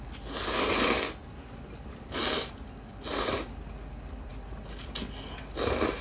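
A person slurping Shin Ramyun instant noodles in four noisy pulls; the first is the longest and loudest. A couple of light clicks come between the later slurps.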